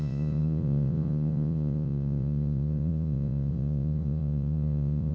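Steady low rumble of aircraft engines running, a constant drone that does not rise or fall.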